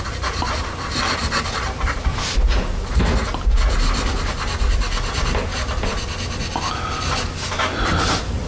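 Graphite of a Paper Mate EverStrong wooden pencil scratching across paper in quick short strokes as cursive words are written, with a couple of low bumps about two and a half and three and a half seconds in.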